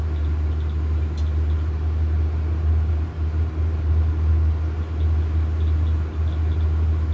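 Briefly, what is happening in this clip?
A steady low machine hum that does not change, with faint rapid ticking higher up.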